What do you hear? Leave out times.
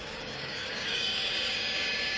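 Electric nail drill handpiece motor whining as the speed knob is turned up.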